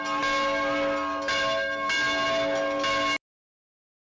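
Bell tolling, its tones ringing on and struck afresh twice about a second and a half and two seconds in, then cut off abruptly about three and a half seconds in.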